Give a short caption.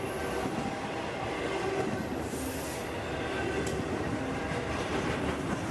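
Double-stack container freight train rolling past at close range: a steady, loud rumble of steel wheels on rail with rhythmic clicking and recurring squeals from the wheels.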